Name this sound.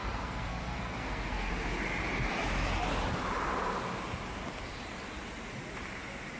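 engine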